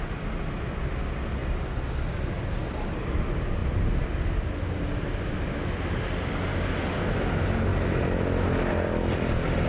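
Steady rumble of street traffic, with an engine's hum coming up in the last few seconds, mixed with the rushing air of a woven bamboo fan waved quickly over a charcoal satay grill.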